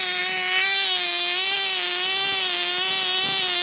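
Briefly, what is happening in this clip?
COX Tee Dee .010 two-stroke glow engine running at high speed with a high-pitched whine, its pitch rising and falling several times.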